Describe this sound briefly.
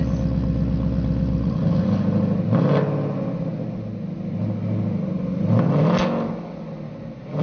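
Ford Mustang exhaust through Ford Performance sport mufflers.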